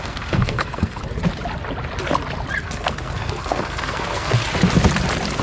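Shallow pond water splashing and sloshing as a crowd of African catfish thrash inside a seine net and are scooped into plastic tubs, with many small slaps and knocks. The splashing grows louder and busier in the second half.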